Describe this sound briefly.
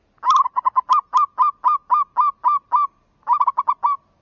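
Zebra dove (merbuk) singing loudly.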